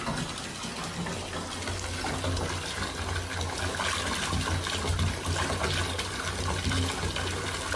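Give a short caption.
Bath tap running, water pouring steadily into a bathtub.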